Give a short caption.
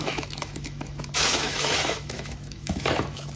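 Unpacking a small cardboard parcel.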